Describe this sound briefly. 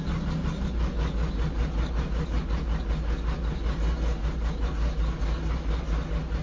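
Heavy diesel engine running.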